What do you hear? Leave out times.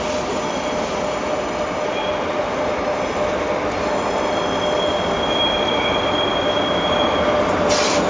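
DB class 103 electric locomotive and its train rolling slowly over the station approach points, a steady rumble growing louder as it comes closer. Its wheels squeal on the curves in high, drawn-out tones that come and go.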